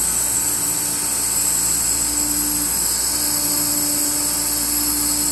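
Laser cutter cutting holes in acrylic sheet: a steady hiss and hum of its fans and air assist, with a low motor whine from the moving head that starts and stops several times.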